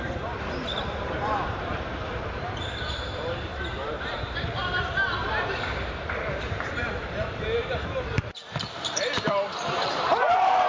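Basketball gym ambience: a basketball bouncing on the court under a crowd's unclear chatter and shouts, echoing in a large hall. The low background rumble drops away about eight and a half seconds in.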